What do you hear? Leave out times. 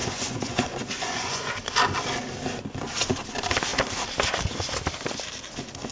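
A sheet of paper being folded and creased by hand, crinkling and rustling, with many short sharp clicks as the folds are pressed down.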